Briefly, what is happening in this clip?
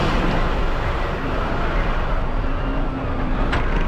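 CAT 740B articulated 6x6 haul truck's diesel engine running steadily.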